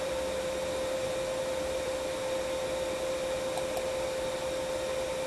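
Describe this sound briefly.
A faint, steady single tone held at one pitch over a low hiss.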